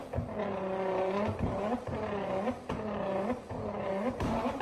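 Nissan GT-R's twin-turbo V6 revved over and over, its pitch dropping and climbing about once a second, with sharp exhaust bangs between the revs from a tune built to spit flames.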